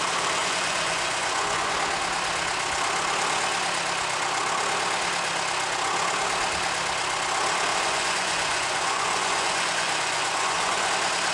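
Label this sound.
diesel locomotive engine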